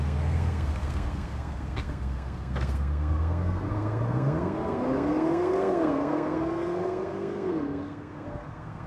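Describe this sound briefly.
Cars accelerating hard away, the first a BMW E36 3 Series sedan.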